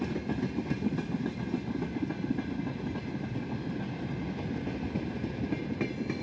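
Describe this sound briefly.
Freight train of open-top gondola wagons rolling past at speed: a steady rumble of wheels on rail with the clickety-clack of wheelsets passing over rail joints.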